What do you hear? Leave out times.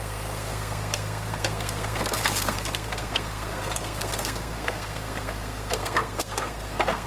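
Sticks and branches of a beaver dam cracking and snapping as a New Holland mini excavator's bucket tears the dam apart, over the steady hum of the excavator's diesel engine.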